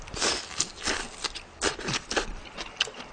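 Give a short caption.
Close-up chewing of a mouthful of spicy chicken bulgogi with shredded scallions.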